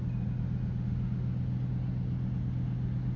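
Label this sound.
engine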